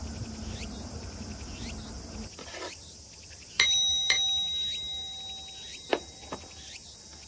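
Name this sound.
insects, rin bowl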